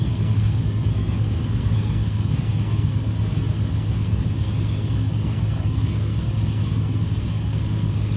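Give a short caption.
A steady low mechanical hum, like a motor running without a break, with a few faint ticks over it.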